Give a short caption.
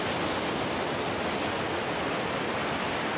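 Ocean surf washing up a sandy beach: a continuous rush of breaking waves.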